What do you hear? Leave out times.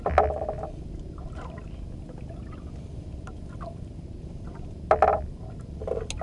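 Knocks and bumps on a small wooden banka boat over a steady low rumble.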